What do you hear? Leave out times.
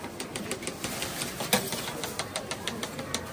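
Irregular clicking, tapping and scraping of tools on the metal mold of a small-cake baking machine as the baked cakes are cleared out and the mold is brushed with oil.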